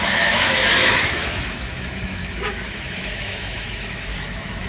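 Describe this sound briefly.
Road and traffic noise of a moving car heard from inside the vehicle: a steady low rumble.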